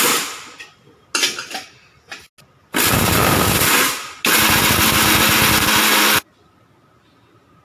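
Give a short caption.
Electric mixer grinder with a steel jar pulsed on roasted dals and dried red chillies for a coarse grind: several short bursts, each dying away as the motor winds down after switch-off.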